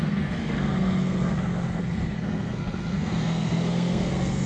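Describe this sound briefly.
Motorcycle engine running under way, its pitch rising and falling with throttle and gear changes, with wind and road noise on the microphone.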